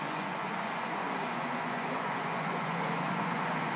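Diesel engine of a KiHa 54 railcar droning steadily under the noise of the moving train, heard from the seat directly above the engine through a slightly open window.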